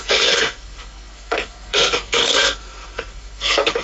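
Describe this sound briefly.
Metal pet bowls scraping and clattering on a wooden floor in irregular short bursts as a cat paws at them.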